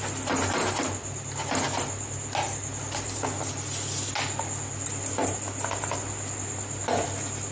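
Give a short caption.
Large serrated knife cutting through folded fried pooris on a wooden chopping board: irregular short crackles and knocks as the blade presses through and meets the board, a dozen or so spread out with pauses between. A steady low hum and a high whine run underneath.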